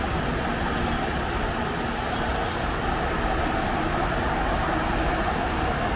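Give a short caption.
Steady urban road-traffic noise: a continuous low rumble of car, truck and motorbike engines and tyres, with no single vehicle standing out.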